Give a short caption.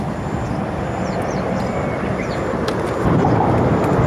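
Outdoor background noise.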